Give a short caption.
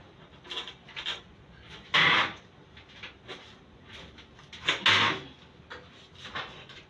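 Aluminum sliding door panel knocking and rattling against its frame and track while it is lifted and fitted into place.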